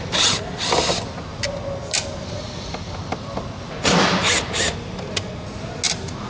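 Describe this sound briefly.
Scattered clicks, knocks and short rattling bursts from tools and parts being handled inside a motorcycle Tour-Pak while its light bar is unscrewed, with a cordless drill-driver in use.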